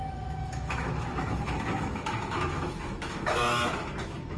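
Elevator push buttons being pressed. The call button gives a click and a steady beep of about a second as it lights. About three and a half seconds in, a short, louder beep comes as a floor button is pressed inside the car.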